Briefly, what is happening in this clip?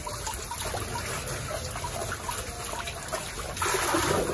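Water trickling from an outdoor wall tap into a small plastic container.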